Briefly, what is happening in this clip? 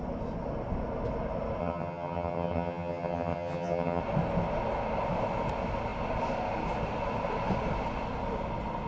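Duewag/Kiepe B80D Stadtbahn light-rail car running, heard from inside the car: steady running noise with a faint steady whine, growing gradually louder as the car gathers speed.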